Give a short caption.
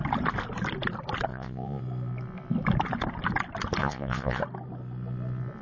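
Scuba diver breathing underwater through a regulator.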